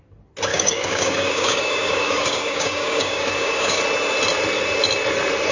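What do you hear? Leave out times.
Electric hand mixer running at a steady speed, its beaters whisking eggs and sugar in a glass bowl until the mixture is pale and doubled. A few light knocks come first as the beaters go into the bowl.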